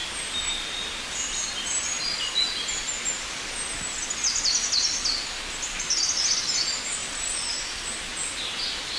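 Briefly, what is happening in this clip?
Small birds chirping and singing, many short high calls scattered throughout over faint background noise.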